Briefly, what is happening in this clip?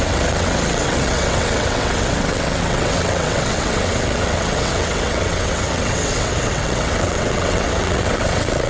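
Airbus H135 medical trauma helicopter running on the ground with its main rotor turning before take-off, a loud, steady turbine and rotor noise.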